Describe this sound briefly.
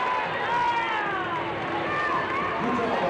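Crowd chatter in a basketball arena, with sneakers squeaking on the hardwood court in many short high chirps and a basketball bouncing.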